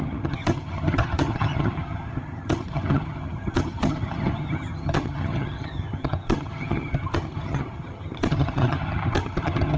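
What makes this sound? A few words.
fireworks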